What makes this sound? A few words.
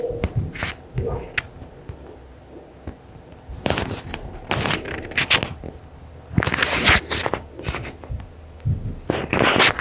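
rustling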